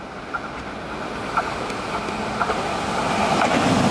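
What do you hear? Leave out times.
Tobu 634 series 'Skytree Train' electric train approaching and passing close by, with a few sharp clicks as it nears.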